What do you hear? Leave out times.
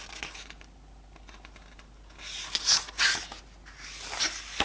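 Hands handling the cardboard and plastic packaging of an album box set.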